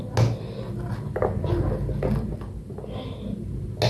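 Two sharp plastic clicks, one about half a second in and a louder one near the end, with a fainter one between, from a plug being pulled out and pushed into another socket and rocker switches being pressed on a homemade extension board; light handling rustle between them.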